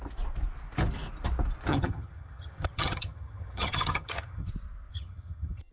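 Handling noise: irregular knocks and rubbing as a hand grips and moves the camera, with keys jingling, over a steady low rumble.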